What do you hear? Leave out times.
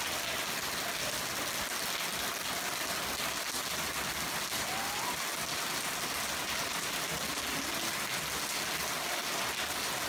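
Heavy rain pouring down steadily: a dense, even hiss of falling drops.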